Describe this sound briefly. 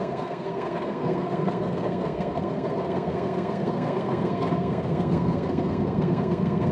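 Kubota DC-105X combine harvester running steadily as it cuts rice, its diesel engine and working machinery giving a continuous mechanical drone.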